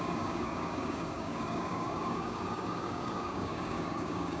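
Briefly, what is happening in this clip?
A propane roofing torch burning steadily over icy concrete pavers, a constant loud flame rush with no break, its tone wavering slightly.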